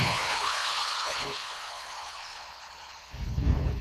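A power drill driving a screw to fasten a wall panel to the framing. It starts with a sudden burst of motor noise that fades over about three seconds, with a falling whine. Near the end a lower, uneven run of the drill comes in.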